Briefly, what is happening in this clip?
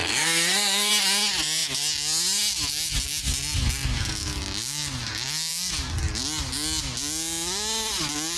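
Rovan Baja 1/5-scale RC buggy's small two-stroke petrol engine, revved up and down again and again as it is driven.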